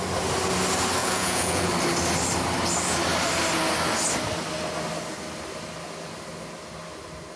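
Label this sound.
diesel train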